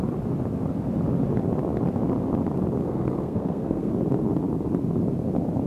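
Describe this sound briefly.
Space shuttle Endeavour's twin solid rocket boosters and three main engines burning during ascent.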